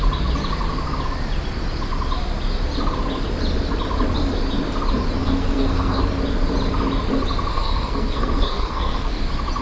Bird call, Traffic sound, Construction sound
Binaural recordings, Sony PCM D100+ Soundman OKM II
14 March 2018, 10:29